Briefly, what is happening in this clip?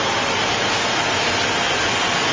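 A 1000 mm automatic knife grinder running: a steady mechanical noise of grinding.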